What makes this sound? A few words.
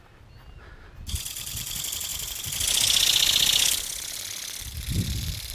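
wind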